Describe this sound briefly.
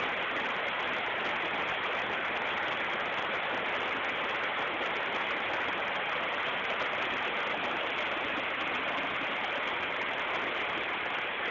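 Muddy floodwater from heavy rain rushing and churning down a channel: a loud, steady rush of water.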